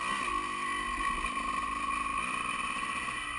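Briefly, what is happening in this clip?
Honda CR250 single-cylinder two-stroke dirt bike engine running and revving as it is ridden over dirt trails, recorded on the bike with wind rush.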